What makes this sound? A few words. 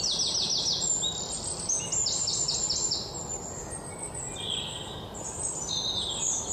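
birds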